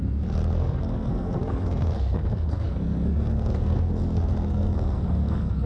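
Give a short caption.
Off-road vehicle's engine running under way on a rough dirt trail, its note shifting up and down with the throttle, over the rumble and rattle of the ride.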